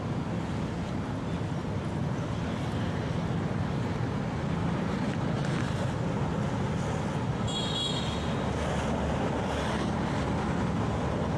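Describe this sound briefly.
Steady outdoor background noise like distant road traffic.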